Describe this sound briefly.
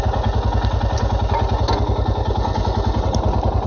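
Royal Enfield Himalayan's 411 cc single-cylinder engine running under way.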